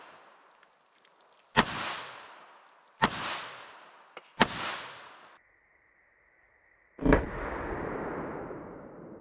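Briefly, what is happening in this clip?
Twelve pistol shots from a .380 ACP handgun.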